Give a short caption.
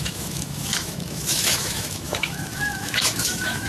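Irregular rustling and crackling, with a few sharp cracks.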